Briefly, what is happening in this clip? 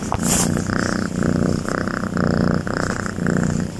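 Domestic cat purring close to the microphone, a low rumble rising and falling in regular swells.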